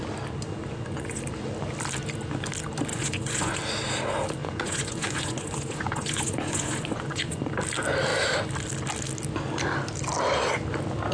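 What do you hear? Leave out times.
Close-miked mouth sounds of a person eating rice mashed with bhorta by hand: wet chewing, lip smacks and small clicks.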